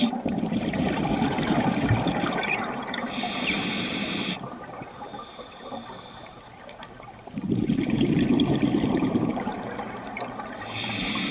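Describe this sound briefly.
Scuba regulator breathing underwater.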